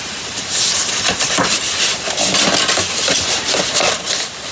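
Patterned card paper handled and folded by hand: rustling and crinkling, with a few sharper taps and clicks as it is pressed and moved.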